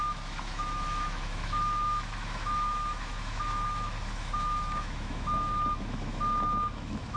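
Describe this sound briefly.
A dump truck's backup alarm beeps steadily as the truck reverses over its engine.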